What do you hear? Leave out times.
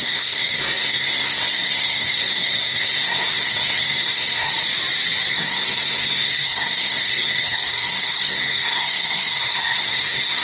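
Steady, high-pitched chorus of insects.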